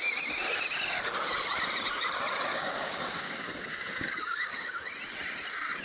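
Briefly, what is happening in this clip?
Traxxas Summit RC truck's 2700KV brushless motor and gears whining, the pitch rising and falling as the throttle is worked.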